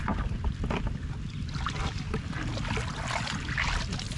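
Wind rumbling on the microphone, with short wet splashes and squelches of bare feet in muddy water and a sharp knock near the start, like a plastic bucket being handled.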